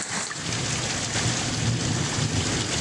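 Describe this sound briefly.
Large hailstones and heavy rain pelting down, with sharp ticks of hail striking concrete.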